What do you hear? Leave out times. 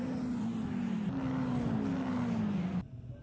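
Caterham Seven race cars passing at speed one after another, each four-cylinder engine note dropping in pitch as it goes by, about eight passes in quick succession.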